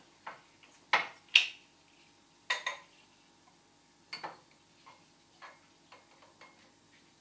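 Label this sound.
dishes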